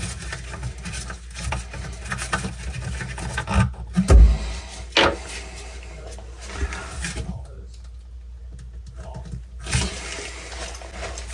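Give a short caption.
Handling noises from a bathroom sink pop-up drain being worked on by gloved hands: rubbing and scraping on the drain's plastic and metal parts with scattered small clicks.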